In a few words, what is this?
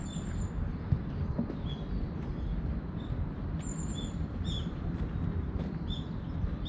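bird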